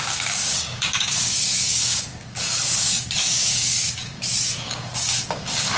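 Aerosol spray paint can hissing in a series of bursts, most about a second long, with short breaks between, as letter outlines are sprayed onto a wall.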